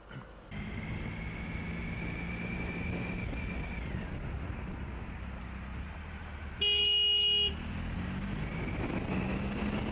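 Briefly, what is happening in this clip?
Steady road and engine noise heard from inside a moving car.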